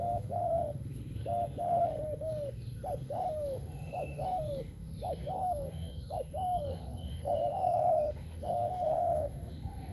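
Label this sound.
dove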